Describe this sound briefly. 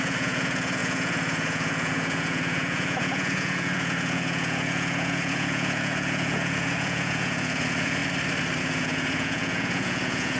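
Small garden tractor engine running steadily as the tractor is driven along.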